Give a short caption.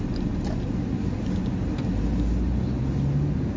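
Car driving along a street, heard from inside the car: a steady low rumble of engine and road noise, with scattered faint ticks and rattles.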